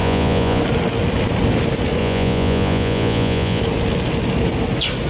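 SRC 550 slitter rewinder running, winding slit tape onto a flanged spool: a steady mechanical running noise with a faint constant hum. A brief squeak falling in pitch sounds once about four and a half seconds in.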